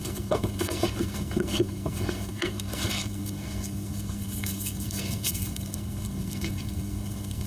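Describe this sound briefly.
Hands working modelling dough on a wooden tabletop.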